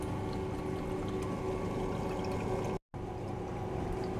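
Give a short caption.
Water pouring steadily from a hose into a tub, with a pump running, as water is circulated through a metal cooling plate under test.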